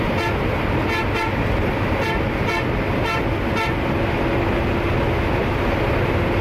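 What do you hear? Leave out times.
Steady engine and road noise inside an Eicher 20.15 bus at highway speed.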